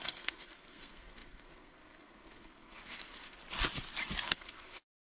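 Scattered clicks and knocks from a trail camera being handled and its buttons pressed, over a steady hiss of forest background. The sound drops out completely for a moment near the end.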